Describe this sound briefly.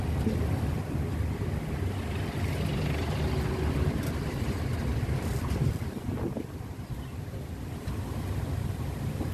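Road traffic heard from a moving vehicle on a busy city street: car and motorbike engines running with tyre noise.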